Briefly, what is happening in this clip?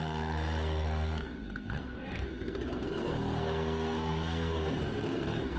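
Pocket bike's small two-stroke engine, a chainsaw-type motor running on oil-mixed petrol, running at a steady speed.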